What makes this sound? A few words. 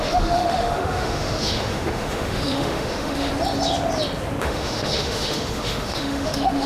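bird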